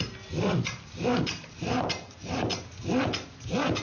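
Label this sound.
cleaver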